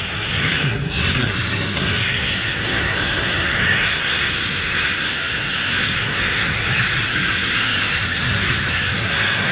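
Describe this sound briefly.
Steady rush of wind noise from airflow buffeting the camera microphone on an SZD-9 Bocian glider in flight.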